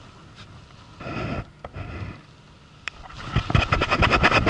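Baitcasting fishing reel clicking in rapid runs while a hooked fish is played: a short run a little after a second in, then a louder, longer run of about a second near the end.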